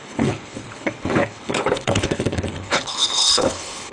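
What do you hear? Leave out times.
Metal gun parts and small screws handled on a wooden workbench during reassembly of a side-by-side shotgun's action: scattered clicks and knocks.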